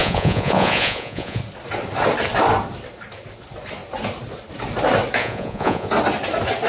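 Vizsla puppies scrabbling about on a tile floor and in and around cardboard boxes: scattered claw clicks and scuffs, with a few short puppy yips. It is quieter for a while in the middle.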